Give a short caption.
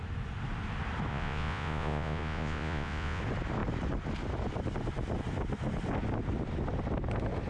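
Wind rushing over an action camera's microphone on a bicycle riding at about 25 mph, with a deep, steady rumble of road and tyre noise underneath.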